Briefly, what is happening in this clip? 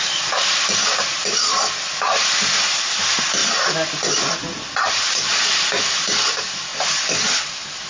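Mushrooms frying in hot oil in a metal wok: a steady sizzle that starts just as they are tipped into the pan.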